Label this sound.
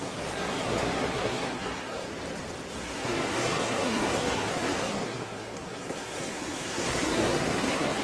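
waves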